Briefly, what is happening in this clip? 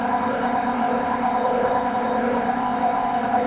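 Steady machinery drone of a refrigeration compressor plant room: a constant hum with a pitched tone and its overtones, unchanging in level.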